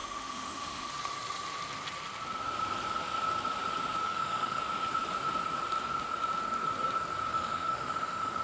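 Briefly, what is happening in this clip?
Bowande live steam garden-railway locomotive hissing steam as it stands on the track.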